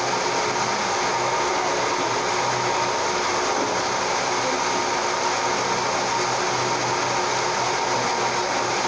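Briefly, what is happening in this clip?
Steady hiss with a constant hum in a classroom, unchanging throughout.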